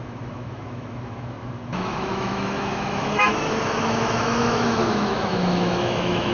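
Low engine hum at first. About two seconds in it gives way to the louder sound of garbage trucks driving past, their engines rising and falling as they go by. A single short horn toot sounds about three and a half seconds in.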